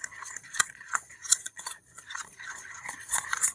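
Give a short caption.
Thick gram-flour batter being mixed by hand in a stainless steel bowl.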